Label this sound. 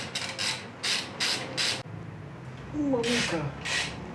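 ratchet wrench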